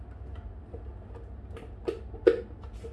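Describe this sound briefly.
Lightly whipped cream being folded into chocolate ganache in a bowl: soft scrapes and light clicks of the utensil against the bowl.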